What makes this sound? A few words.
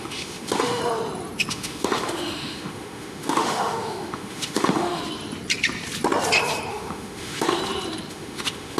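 tennis rally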